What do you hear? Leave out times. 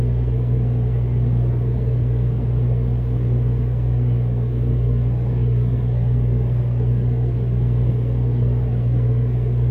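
Steady, loud, low-pitched mechanical hum, which the recordist takes for machine noise coming from a neighbouring apartment.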